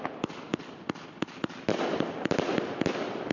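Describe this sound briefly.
Magnum Vuurwerk Santa Domingo firework battery firing shot after shot: sharp launch reports and bursting shells with crackling between them.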